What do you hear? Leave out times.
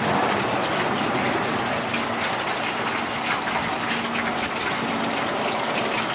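Jet noise from a MiG-17F fighter flying overhead.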